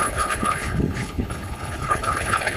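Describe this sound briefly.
Train running on the rails, a steady, dense run of rapid clicks and rumble.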